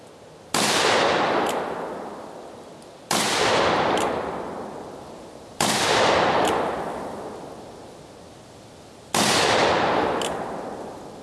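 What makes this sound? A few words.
revolver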